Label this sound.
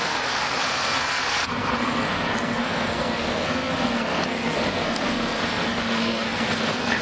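fire siren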